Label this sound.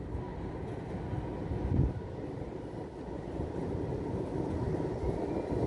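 tram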